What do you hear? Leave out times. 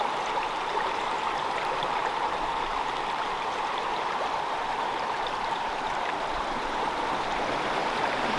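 Small freestone mountain stream running over rocks: a steady rush and gurgle of water.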